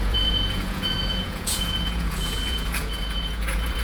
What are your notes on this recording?
Sitting on the corner street, Traffic Sound